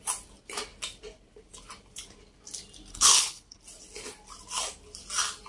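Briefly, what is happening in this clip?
Close-up crunching and chewing of crispy fried wheel chips (wheel-shaped fryums).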